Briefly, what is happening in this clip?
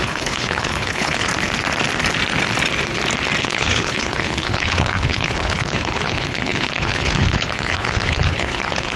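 Steady rain falling on an umbrella held over the microphone, a dense even crackle.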